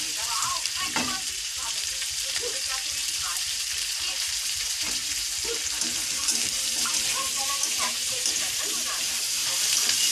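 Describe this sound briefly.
Small whole onions sizzling in hot oil in an iron wok, with a steady frying hiss. A metal spatula stirs them and scrapes the pan now and then, giving short clicks.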